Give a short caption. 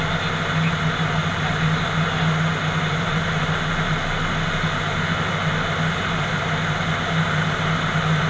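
ATR 72-600's Pratt & Whitney PW127 turboprop engines and six-bladed propellers, with airflow, making a steady drone inside the cockpit in flight. A strong low hum runs under an even rushing noise, with no change in pitch or level.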